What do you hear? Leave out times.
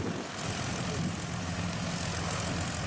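Fairchild PT-19's Ranger inverted inline-six engine running at low taxi power as the plane taxis close by, with a steady low propeller-and-engine note.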